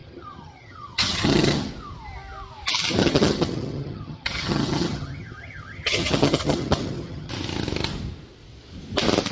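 Aerial fireworks shells bursting overhead in a steady sequence, about six loud blasts roughly a second and a half apart. Each blast is a sharp bang that breaks into a short rattle of crackling.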